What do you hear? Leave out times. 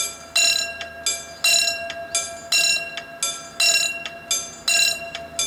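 Railroad crossing warning bell dinging in a steady, even rhythm while a train approaches with a building rumble.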